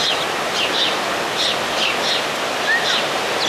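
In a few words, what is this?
house sparrow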